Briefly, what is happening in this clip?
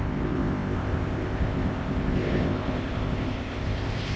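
Street traffic on a downtown city boulevard: motor vehicles passing, a steady low rumble with a haze of road noise.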